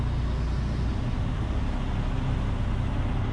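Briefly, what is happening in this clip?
Semi truck's diesel engine running steadily as the truck rolls slowly, heard from inside the cab as a continuous low drone with road noise over it.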